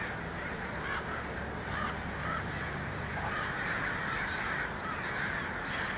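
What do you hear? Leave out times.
Many crows cawing together without a break, harsh overlapping calls from a flock in the air.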